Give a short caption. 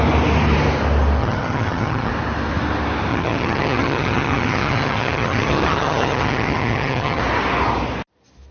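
Road traffic.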